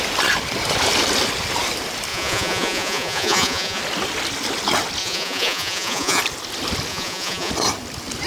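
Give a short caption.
Small lake waves washing and lapping at the shoreline.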